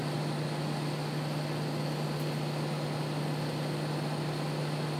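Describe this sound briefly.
Steady cabin drone of an Airbus A320 on the ground, from its idling jet engines and air conditioning, with a strong constant low hum.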